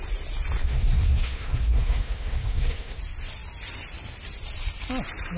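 Insects buzzing steadily in a high, thin tone, with a low rumble during the first half.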